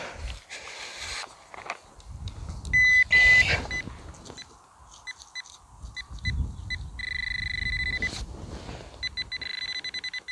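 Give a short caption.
Handheld metal-detecting pinpointer probe beeping with a high, steady tone as it is pushed through a plug of soil. It sounds briefly.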